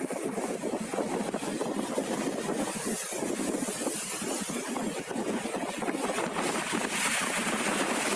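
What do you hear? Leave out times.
Sea surf breaking and washing up over a pebble beach: a loud, steady rush of water.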